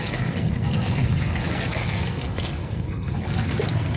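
Steady low rumble of wind on the microphone, with small waves lapping faintly at the water's edge.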